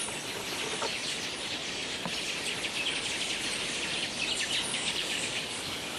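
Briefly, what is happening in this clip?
A dense chorus of many small birds calling at once, a continuous high twittering chatter made of countless short overlapping chirps, with an occasional sharp click.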